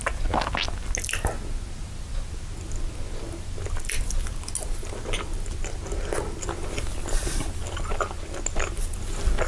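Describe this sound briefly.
Close-miked chewing of soft ravioli: wet mouth sounds with many sharp clicks and smacks.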